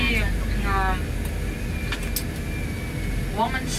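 Steady low rumble of a moving tour coach's engine and road noise, heard inside the cabin. Brief snatches of a voice come in the first second and again near the end.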